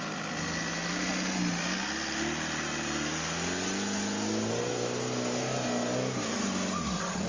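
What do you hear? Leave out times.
Off-road 4x4 buggy's engine revving hard under load as it climbs a steep dirt bank, the pitch rising and falling with the throttle.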